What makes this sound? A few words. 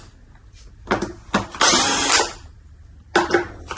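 cordless drill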